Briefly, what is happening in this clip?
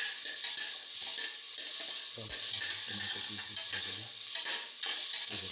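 Tomato, shallot, garlic and ivy gourd pieces sizzling in hot oil in a steel pot while a spatula stirs and scrapes them, with frequent clicks of the spatula against the metal.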